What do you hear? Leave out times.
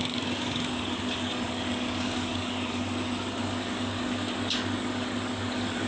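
Cat hydraulic excavator's diesel engine running steadily while it works its boom, a constant mechanical drone.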